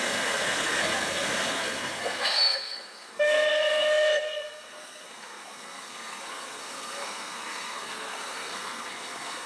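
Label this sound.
steam locomotive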